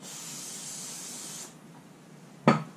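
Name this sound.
aerosol spray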